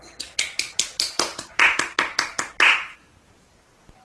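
A single person's hands clapping in a quick, even rhythm of about five claps a second, which stops about three seconds in.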